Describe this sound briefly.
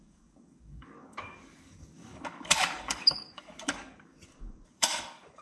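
Scattered metal clanks and clicks from a calf puller (calving jack) being fitted and worked at the back of a calving cow.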